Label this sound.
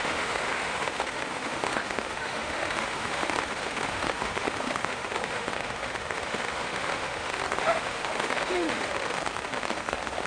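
rain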